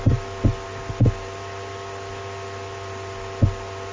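Steady low electrical hum with a handful of dull thumps: a cluster in the first second and another near the end, the loudest about a second in.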